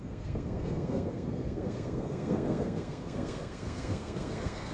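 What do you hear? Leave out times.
ATR 72-500's twin Pratt & Whitney PW127 turboprops passing low overhead on landing approach.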